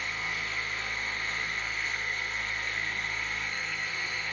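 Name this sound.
air compressor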